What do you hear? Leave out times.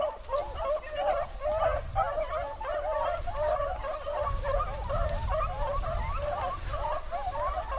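A pack of beagles baying on a rabbit track.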